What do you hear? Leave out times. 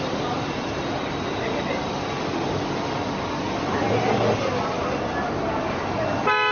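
Steady outdoor street noise.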